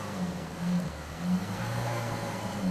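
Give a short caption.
Novitec-tuned Ferrari 812 Superfast's V12 running.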